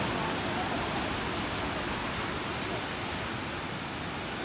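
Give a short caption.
Sea surf breaking and washing up a beach, a steady rush of water noise.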